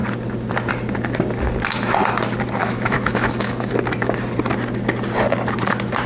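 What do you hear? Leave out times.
Retail packaging of a Corsair Vengeance memory kit being opened by hand: the cardboard box and clear plastic clamshell crinkle and rustle, with scattered sharp plastic clicks.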